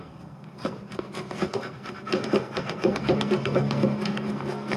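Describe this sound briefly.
Hand router plane cutting into hardwood.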